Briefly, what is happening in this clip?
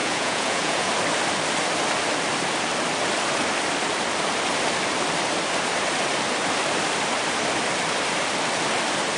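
Mountain stream running fast over boulders in shallow rapids: a steady, even rush of white water.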